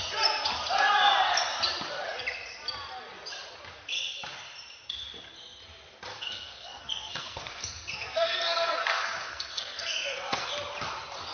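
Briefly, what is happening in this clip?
Indoor volleyball play echoing in a large sports hall: repeated sharp hits of the ball, with players' short shouts and calls in bursts through the rallies.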